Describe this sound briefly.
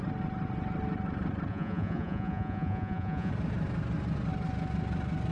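KAI CC 206 diesel-electric locomotive hauling a passenger train away from the station, its diesel engine running steadily under load as it draws near and passes close by.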